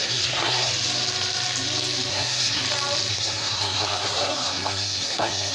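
Bread sizzling in butter in a stovetop sandwich maker over a gas flame, a steady hiss. A wooden spatula knocks sharply twice against the bread and pan while spreading potato filling, once near the start and once near the end.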